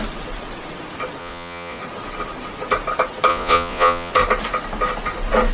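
Small steel screws being turned into a scope mounting rail on a rifle receiver with a T10 Torx screwdriver: a run of light metallic clicks and ticks, several a second and irregular, starting about two and a half seconds in.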